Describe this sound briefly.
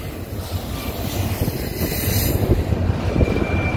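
Double-stack intermodal freight cars rolling past close by on an upgrade, a steady rumble of wheels on rail.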